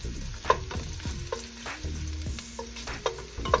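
Sliced garlic sizzling in hot oil in a metal saucepan, stirred with a wooden spatula that scrapes and taps against the pan several times. The garlic is being sautéed until translucent.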